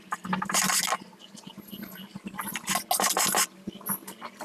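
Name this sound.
spatula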